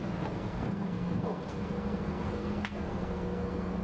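Bus engine running with a steady low hum, and a single sharp click about three seconds in.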